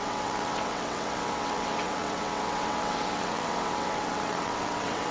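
Steady electrical mains hum with a hiss underneath, with a couple of faint ticks about a half and one and a half seconds in.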